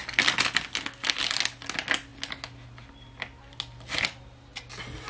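Plastic bait packaging crinkling and crackling as a soft swimbait is worked out of its stapled bag. The crackles are dense for the first two seconds, then come as scattered single crackles with a short flurry about four seconds in.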